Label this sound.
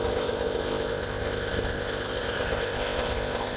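moped engine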